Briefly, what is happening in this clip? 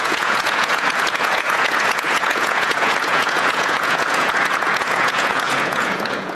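A large seated audience applauding, many hands clapping together.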